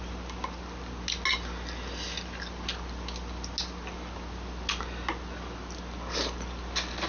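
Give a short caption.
Close-up sharp clicks and snaps of king crab leg shell being picked apart by hand.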